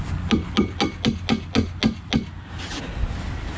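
A hammer tapping a metal landscape spike down through an edging block into the ground: eight quick, evenly spaced strikes, about four a second, that stop shortly after the halfway point.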